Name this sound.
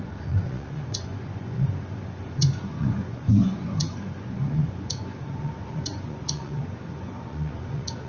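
computer mouse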